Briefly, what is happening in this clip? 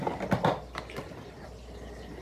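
Products being handled and rummaged for in a box.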